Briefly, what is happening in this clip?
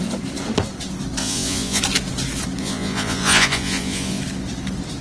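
Scattered light clicks and taps of small objects being handled on a table.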